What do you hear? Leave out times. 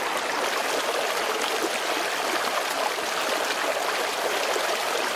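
Shallow rocky stream running over stones and a small cascade: a steady rush of water.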